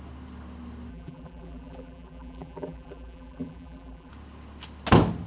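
Minivan driver's door handled with a few light knocks and clicks, then slammed shut about four and a half seconds in, the loudest sound, over a steady low hum.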